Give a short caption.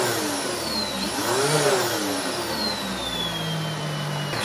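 Electric motor of a clutch test rig whining as a 3D-printed ABS clutch with a plywood friction plate is engaged and released, the pitch rising and falling again and again.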